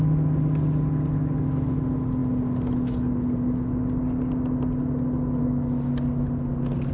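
Motorboat engine droning steadily, its two low tones slowly shifting in pitch as it fades a little, with a few faint clicks.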